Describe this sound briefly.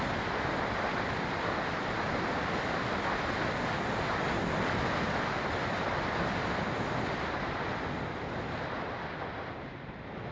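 Rushing airflow over the onboard camera of a Phoenix 2400 RC glider in flight.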